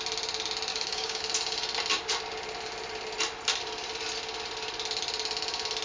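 Film projector running with a steady mechanical whir and fast fluttering clatter. A handful of sharp clicks come in the middle.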